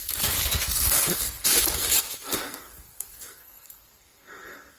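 Footsteps crunching through dry brush, with dead spruce twigs snapping underfoot, for about the first three seconds, then stopping.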